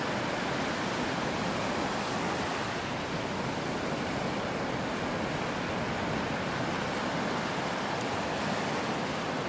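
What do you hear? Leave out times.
Ocean surf breaking on a beach: a continuous dense wash of waves with no clear gaps between breakers, swelling slightly in loudness now and then.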